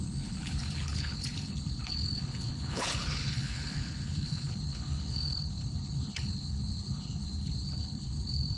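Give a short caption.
Insects calling steadily in the marsh: a high, even chirping that pulses over and over, over a low rumble. A few sharp clicks stand out.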